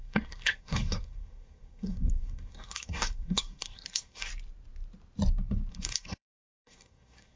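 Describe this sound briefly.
Clear slime with red eyeshadow mixed in, squeezed and kneaded by hand, giving irregular clusters of sticky clicks, crackles and wet squelches.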